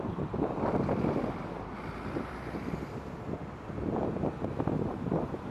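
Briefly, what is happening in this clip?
Wind buffeting the microphone over city street traffic, with cars passing.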